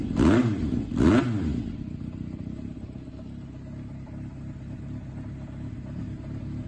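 Kawasaki Zephyr400's air-cooled inline-four engine blipped twice on the throttle, the revs rising and falling quickly in the first two seconds, then settling to a steady idle.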